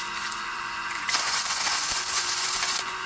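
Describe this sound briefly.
Steel bar and drill bit handled at a metal bench vise.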